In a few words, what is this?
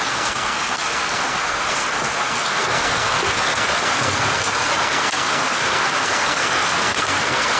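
rain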